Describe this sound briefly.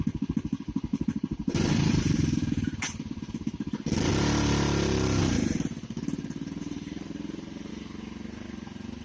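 Small motorcycle-type engine of a motorized cargo cart running at idle with a fast, steady putter.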